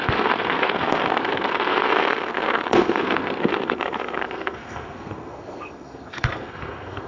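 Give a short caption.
Aerial fireworks shells bursting.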